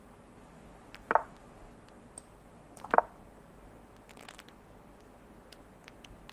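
Online chess move sound: two short wooden clacks about two seconds apart, one for each player's move, with a few faint clicks around them.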